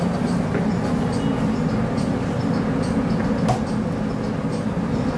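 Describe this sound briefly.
Steady low rumble of restaurant kitchen equipment at a flat-top griddle station, with a few faint light clicks.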